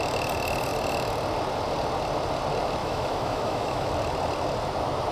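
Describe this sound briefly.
A shop dust collector running steadily, with a wood lathe spinning and a carbide turning tool cutting into a resin-cast blank.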